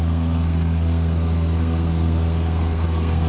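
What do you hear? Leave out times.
Cessna Aerobat's piston engine and propeller droning steadily, heard inside the cabin.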